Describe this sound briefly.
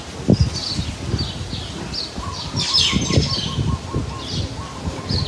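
Small birds chirping in quick short calls, over and over, with irregular low rumbling bumps beneath them.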